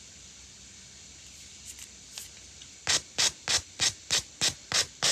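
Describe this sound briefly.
Natural fingernails being filed or buffed.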